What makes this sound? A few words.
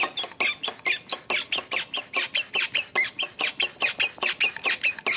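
vacuum pump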